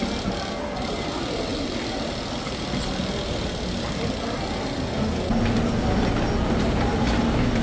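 Subway train running, a steady rumble. About five seconds in the sound changes abruptly and gets louder, with a steady hum and a few sharp clicks.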